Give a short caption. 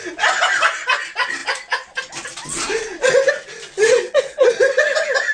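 People laughing and chuckling in repeated short bursts, over light knocks and rustling.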